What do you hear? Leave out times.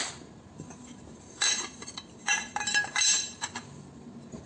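Metal electric-motor parts clanking and clinking against a steel workbench plate while the motor is taken apart by hand and with pliers.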